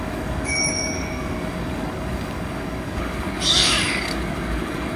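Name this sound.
kitten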